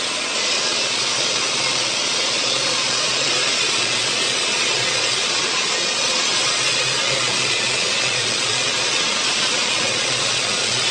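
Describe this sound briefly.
Carpet-cleaning machine running with a steady vacuum-like rush and a low motor hum.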